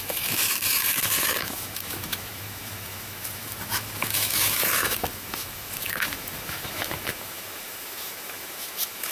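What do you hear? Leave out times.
Paper masking tape being peeled slowly off watercolour paper: faint, intermittent ripping and crackling.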